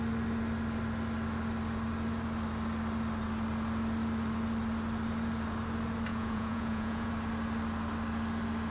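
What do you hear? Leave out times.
John Deere 4430's six-cylinder turbo diesel running steadily under load, a constant drone heard from inside the tractor cab while it pulls a sprayer across the field.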